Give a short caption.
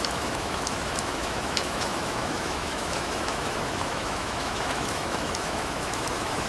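Steady rain-like patter and hiss, even in level throughout, with scattered faint light ticks.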